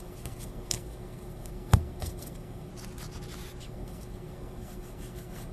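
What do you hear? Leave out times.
Trading cards and packs being handled and sorted: quiet card-on-card shuffling with about a dozen sharp clicks and taps scattered through, over a steady low hum.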